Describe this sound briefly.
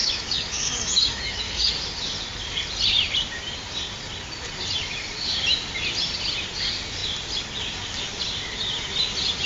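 Birds chirping and singing, a dense, irregular run of short high-pitched calls over faint outdoor background noise.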